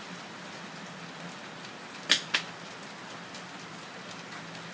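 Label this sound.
background noise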